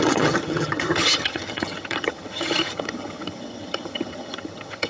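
Handling noise from the camera being carried in close to the saw table: scattered knocks, clicks and rustles, busiest in the first couple of seconds and then sparse.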